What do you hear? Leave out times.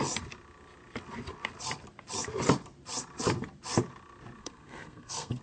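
Scraping and rubbing with many sharp clicks and knocks, from a homemade RC snowmobile model and its drive train.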